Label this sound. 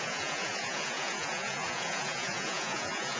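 running water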